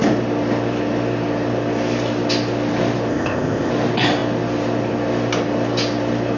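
A few light knocks and clicks as a rose engine's cutting frame and its small drive motor are handled, the sharpest about four seconds in, over a steady low hum.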